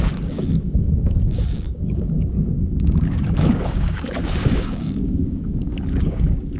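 Wind on the microphone and water splashing around a kayak while a hooked fish is fought beside it, with a steady low rumble and several louder rushing gusts.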